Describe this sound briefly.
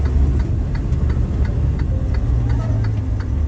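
Steady low engine and road rumble inside a moving truck's cab.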